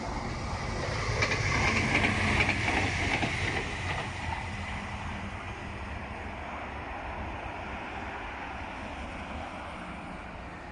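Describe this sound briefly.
Madrid Metro series 6000 electric trains running past on the rails with wheel clatter, mixed with motorway traffic.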